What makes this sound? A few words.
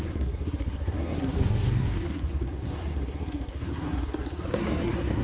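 motorcycle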